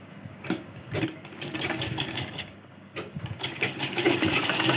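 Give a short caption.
DEEPA household sewing machine: a few handling knocks as the fabric is positioned.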